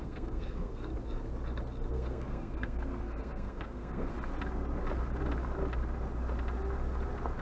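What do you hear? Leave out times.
Cabin noise of a Suzuki Jimny JB74 driving slowly over a rough gravel track: a steady low rumble of its 1.5-litre four-cylinder engine and tyres, with frequent knocks and rattles from the bumps.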